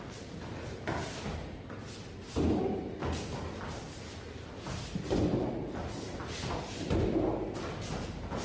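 Front kicks landing on a handheld kick pad: a run of dull thuds every second or two, mixed with footsteps on foam floor mats.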